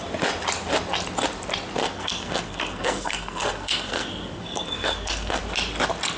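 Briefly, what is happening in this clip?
Close-miked chewing of fried fish eaten by hand, with many sharp, irregular crunches and mouth clicks.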